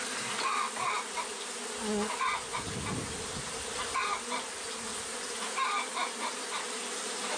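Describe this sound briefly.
A large honeybee colony buzzing in a steady drone, the bees disturbed and swarming over their cut-out nest box and comb. A hen clucks in short, frequent calls over it.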